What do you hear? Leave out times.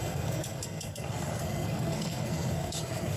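Salmon pieces and chopped onion frying in a stainless-steel frying pan. A metal spoon clicks and scrapes against the pan several times. A steady low hum runs underneath.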